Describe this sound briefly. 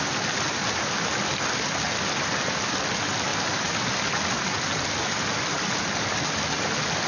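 City fountain's water falling and splashing in a steady, unbroken hiss that stays the same throughout.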